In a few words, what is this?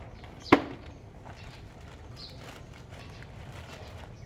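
knock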